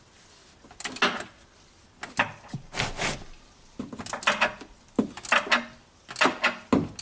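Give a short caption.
Irregular knocks, scrapes and rattles of hands working under a car, bringing in an oil drain pan and unscrewing a loosened spin-on oil filter.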